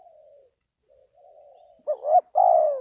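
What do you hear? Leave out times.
Spotted dove cooing.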